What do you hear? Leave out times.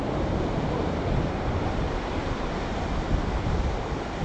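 Wind buffeting the microphone.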